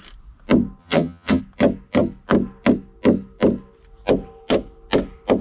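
Hammer nailing a sheet-metal band onto a log post: about fourteen sharp blows, two or three a second with a short pause midway, each leaving a brief metallic ring from the sheet metal.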